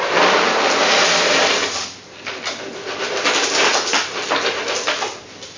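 Rustling and clattering of things being handled and moved about, in two stretches of about two and three seconds.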